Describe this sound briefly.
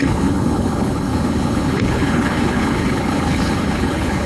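Steady distant engine hum from the airport apron, with a few sharp clicks.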